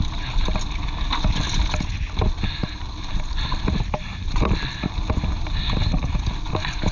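Mountain bike clattering down a rough dirt trail, with irregular knocks and rattles as it hits bumps, over a steady low rumble of wind on the microphone.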